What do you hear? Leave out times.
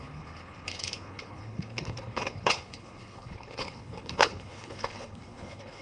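Utility knife cutting into a thin plastic drink bottle: a scatter of sharp, irregular clicks and crackles from the plastic.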